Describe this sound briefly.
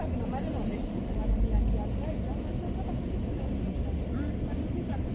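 Steady low rumble of car cabin noise, engine and road, inside a car. A muffled voice is faintly mixed in under it.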